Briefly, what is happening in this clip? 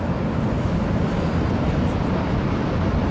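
Heavy ocean surf breaking and rolling ashore as a steady low rumble, with wind buffeting the microphone.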